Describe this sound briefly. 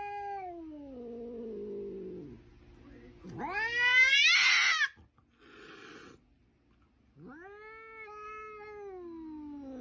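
Domestic tabby cat yowling angrily over and over: about ten calls, some short, harsh and loud, others long and drawn out, sliding down in pitch.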